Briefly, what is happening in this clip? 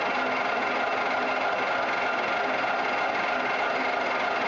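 Metal lathe running steadily, a continuous mechanical whine of several steady tones over cutting noise, while a tool on the tailstock turret head is hand-fed into the spinning hex bar stock.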